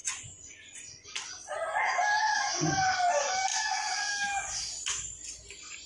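A rooster crowing once, a long bending call that starts a little over a second in and lasts close to three seconds. A few sharp clicks are heard before and after it.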